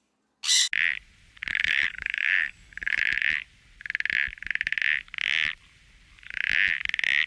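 A toad calling: a string of short, rapidly pulsed trills, each under a second long, repeated with brief gaps. The calls begin about half a second in, after a moment of silence.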